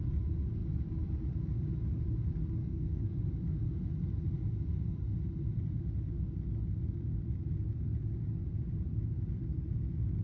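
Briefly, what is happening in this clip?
Boeing 777-300ER's GE90 turbofans at takeoff thrust, heard from inside the cabin as a loud, steady, deep rumble through the takeoff roll and liftoff.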